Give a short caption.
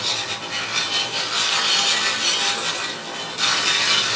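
A small toy octopus's mechanism running with a loud, rough, whirring noise as it moves about. It runs in two long stretches.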